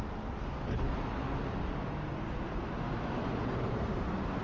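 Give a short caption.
City road traffic: cars and other vehicles running past on a busy street, with the sound swelling as a vehicle comes close and passes.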